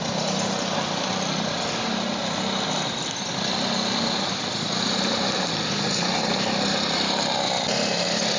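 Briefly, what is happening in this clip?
A motor scooter's engine running as it rides through a cone course on wet pavement, with tyre hiss from the wet surface.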